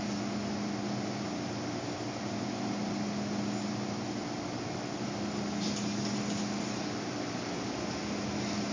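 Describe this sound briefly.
MTR M-Train (Metro-Cammell electric multiple unit) running, heard from inside the car: a steady rumble of wheels and running gear.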